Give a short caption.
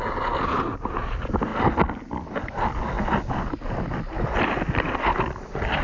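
Muffled water noise and low rumble picked up by a camera submerged in a stream inside an eel trap, with scattered knocks and bumps as the camera shifts against the mesh.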